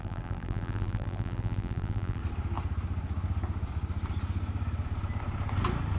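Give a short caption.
Bus engine running under way, heard from inside the cabin: a steady low drone with a few short knocks and rattles.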